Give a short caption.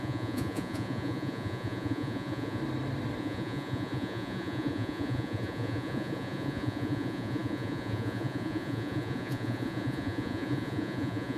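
Steady mechanical hum of kitchen equipment running by the stove.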